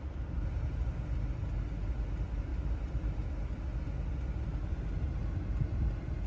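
Steady low rumble of a car heard from inside the cabin.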